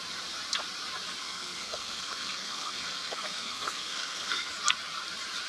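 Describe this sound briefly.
Steady rushing noise of river water and wind on a moving open tour boat, with a few sharp clicks.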